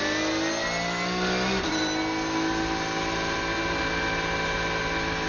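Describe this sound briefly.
Porsche 911 GT3 Cup (991.1) race car's flat-six engine heard from inside the cockpit at full racing pace, its pitch repeatedly rising under acceleration, dropping sharply at upshifts, and falling away when it slows for corners.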